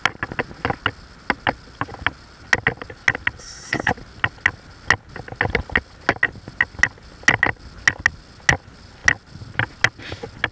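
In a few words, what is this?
footsteps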